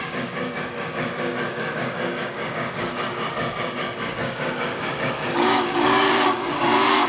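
Lionel Legacy O-scale Norfolk and Western Class J model steam locomotive running on three-rail track: its onboard sound system plays steady steam chuffing over the rumble of the wheels. Near the end the chime steam whistle sounds two long blasts, loudly.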